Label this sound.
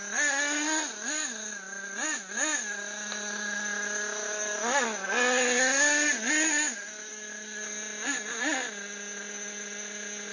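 RC car engine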